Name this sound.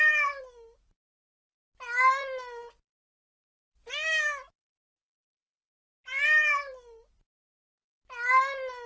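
cat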